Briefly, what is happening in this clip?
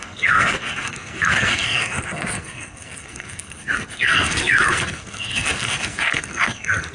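Large knife sawing through raw pork belly rind and fat on a leaf: a series of short rasping strokes, each sliding down in pitch, coming in uneven groups.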